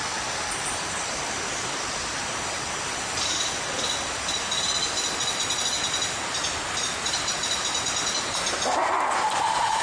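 Black-and-white ruffed lemur calling: a loud, harsh call breaks in about nine seconds in and carries on to the end, over a steady background hiss with faint high chirping in the middle.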